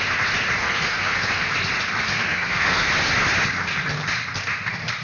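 Audience applauding: dense clapping that dies down near the end.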